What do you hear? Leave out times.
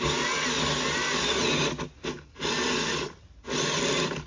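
Milwaukee M18 Fuel cordless electric chainsaw cutting through an ash log.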